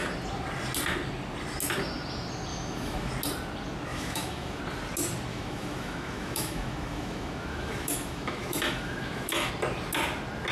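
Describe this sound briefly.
Small PCB relays on a DMX512-controlled 8-channel relay board clicking as they switch on and off.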